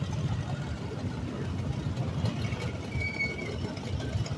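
Motorcycle engines running at low revs as bikes ride slowly past one after another, a dense low rumble with fast pulsing. A brief high tone sounds about three seconds in.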